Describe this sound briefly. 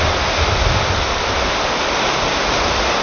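Small sea waves breaking and washing onto a rocky sand beach: a steady rush of surf with uneven low rumbles.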